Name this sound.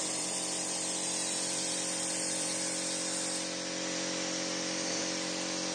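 spray gun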